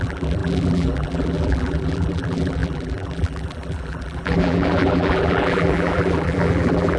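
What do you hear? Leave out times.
Thunderstorm.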